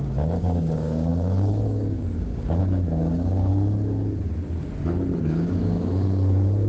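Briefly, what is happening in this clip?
Large truck's engine running close by, its pitch rising and falling as it revs, over the hiss of rain on the wet road.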